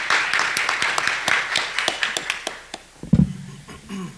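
Applause: a room of hands clapping after a talk, thinning out and stopping about three seconds in. Then a single loud thump through the microphone, as it is handled at the podium.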